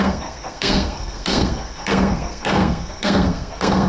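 Hammer blows on a nail in a wooden frame: about seven even strikes, one roughly every 0.6 seconds, each a sharp knock with a dull thud.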